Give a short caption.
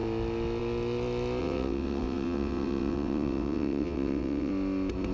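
BMW R1200S flat-twin engine through an SC-Project aftermarket exhaust, running loud under way: the pitch climbs slowly and drops sharply several times at gear changes.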